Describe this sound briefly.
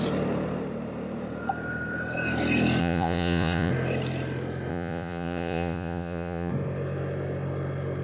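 2007 Vespa LXV 150 scooter's 150cc single-cylinder engine running at a steady cruise, with tyre and wind noise.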